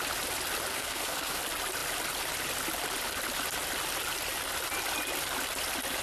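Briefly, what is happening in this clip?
A small artificial mountain brook running over stones and little cascades, a steady rush of water.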